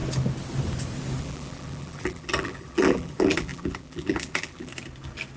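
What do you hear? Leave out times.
Richardson's ground squirrel gnawing at duct tape.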